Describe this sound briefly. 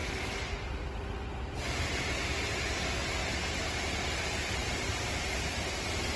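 A steady loud hiss over a low rumble.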